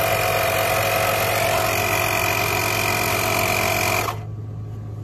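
Greenworks 24V cordless air compressor running steadily with a constant whine while inflating a truck tire, then cutting off suddenly about four seconds in as it shuts itself off at the set pressure.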